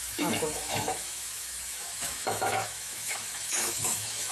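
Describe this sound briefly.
Chopped onions, tomatoes and green chillies sizzling in a kadai over a gas flame, with a ladle scraping and clattering against the pan in irregular strokes as the mix is stirred.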